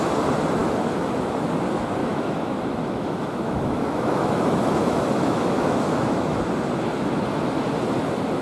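Steady rush of wind and choppy, whitecapped sea waves, with wind buffeting the microphone in low rumbles.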